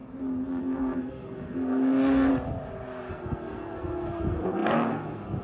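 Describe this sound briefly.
Aston Martin sports car engines at a race circuit.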